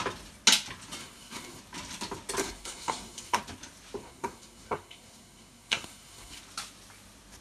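Spoon stirring thick cheese grits in an Instant Pot's stainless steel inner pot, knocking and scraping against the pot in irregular clinks, a few a second, growing sparser in the last few seconds.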